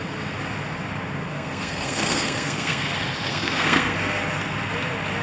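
Steady rushing wind noise on the microphone, swelling louder about one and a half seconds in and again about three and a half seconds in.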